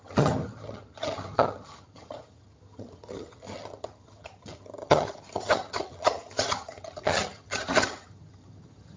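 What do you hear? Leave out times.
Metal clinks, clicks and knocks of parts being handled while a guide bar and chain are fitted onto a Husqvarna 372XP chainsaw, its engine off.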